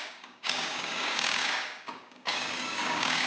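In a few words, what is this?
impact wrench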